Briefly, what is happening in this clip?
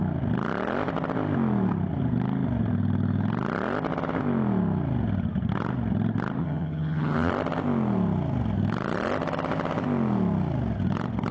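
Honda Black Widow 750's V-twin engine revved in repeated throttle blips through its Cobra exhaust.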